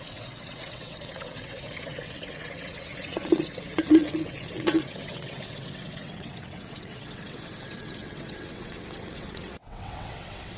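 Water running steadily, with a few short pitched sounds between about three and five seconds in; the water sound stops abruptly about nine seconds in.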